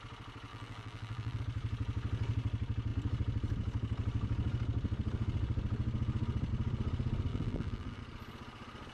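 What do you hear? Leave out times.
Honda ATV engine running at light throttle.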